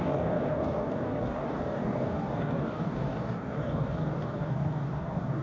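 Airbus A321-200 jet engines on landing approach: a steady rushing sound that slowly fades as the airliner descends toward touchdown, with a faint whine near the start that dies away.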